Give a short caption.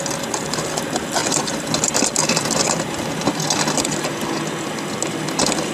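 Underwater audio inside a crab trap: a steady low mechanical hum, with many irregular sharp clicks and scrapes of crab shells and claws knocking against the wire trap and the camera housing.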